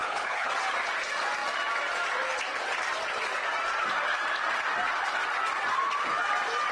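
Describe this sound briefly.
A theatre audience applauding steadily and at length, with voices faintly audible beneath the clapping.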